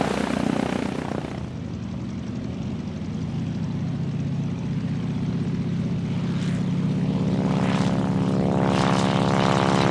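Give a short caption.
Single-engine propeller aircraft: a trainer's engine fading as it flies past.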